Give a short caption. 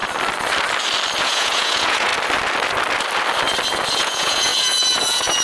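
Outdoor hiss with scattered small clicks and rustles from a caulking gun being handled as sealant is run along a wooden roof.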